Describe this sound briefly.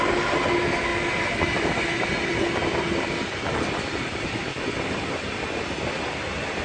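DB class 189 electric locomotive hauling a freight train of tank wagons past.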